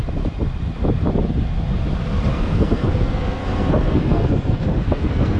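Wind buffeting the microphone of a camera held out of a moving car, over the car's low road noise.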